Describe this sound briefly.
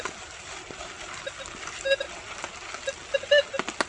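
A dog sniffing and digging with its nose in a hole in loose dirt, making scattered scratchy clicks and snuffles.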